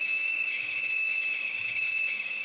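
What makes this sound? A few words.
metal lathe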